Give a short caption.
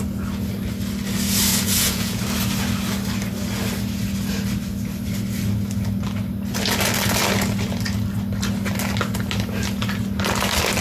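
Plastic salad-kit bags and a sealed meat package crinkling in several short bursts as they are handled, over a steady low hum.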